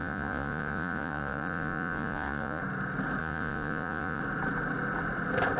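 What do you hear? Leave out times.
Engine of a small off-road vehicle running steadily as it drives over a rough dirt trail, with rattling over the bumps.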